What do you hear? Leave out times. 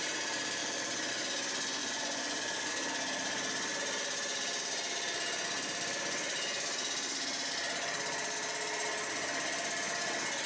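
Milling machine running steadily, its large cutter head taking a decking pass across the cast-iron deck of a Ford Model A engine block to true the surface.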